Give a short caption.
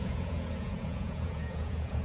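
Refrigerated box truck driving past at close range, its engine a steady low rumble over street traffic noise.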